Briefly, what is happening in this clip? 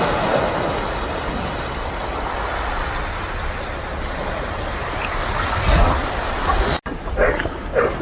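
Small waves washing in over a shingle beach: a steady hiss.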